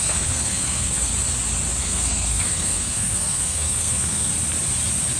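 A chorus of insects shrilling steadily on one high pitch, without a break.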